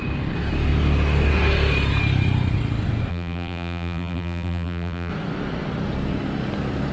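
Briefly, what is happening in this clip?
Road traffic passing.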